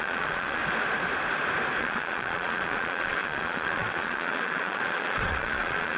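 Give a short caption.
Steady rush of a swollen river pouring through rapids.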